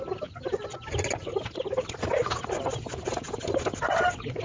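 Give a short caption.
Irregular clicks and knocks from plastic and metal parts of a hand-pump pressure sprayer being handled. A few short animal calls are mixed in.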